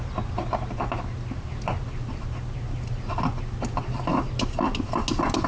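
Light, irregular clicks and taps as a new oil filter is pushed onto the Jeep 4.0L's oil filter adapter and spun on by hand. The clicks come more often in the last couple of seconds.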